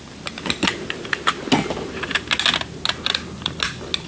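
Utility knife cutting and trimming black bitumen sealing tape wrapped around a corrugated plastic conduit, heard as irregular light clicks and a brief rustle about two and a half seconds in.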